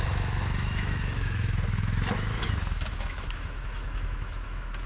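A vehicle engine running with a low rumble, with a couple of knocks and rattles; the engine note eases a little about halfway through.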